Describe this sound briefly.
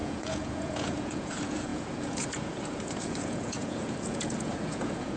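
Close-up eating sounds: scattered soft crunches, clicks and mouth noises as a man chews and handles food by hand, over a faint steady hum.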